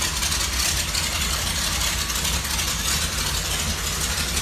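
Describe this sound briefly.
Bored-out Chevrolet 292 inline-six with a mild cam idling steadily and loudly.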